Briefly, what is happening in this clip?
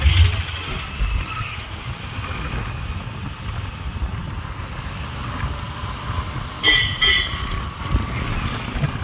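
Riding sound on a Honda SP125 motorcycle in town traffic: steady wind and road noise over the engine running.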